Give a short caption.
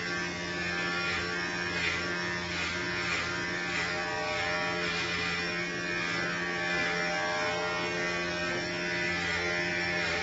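Electric hair clippers buzzing steadily as they cut a man's short hair.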